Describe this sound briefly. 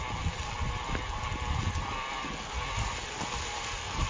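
Electric mountain bike climbing a forest track: a steady motor whine over tyre noise on dirt and dry leaves, with uneven low rumbles of wind on the microphone.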